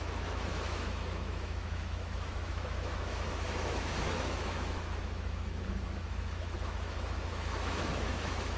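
Sea waves washing in at the shore, swelling twice, over a steady low rumble.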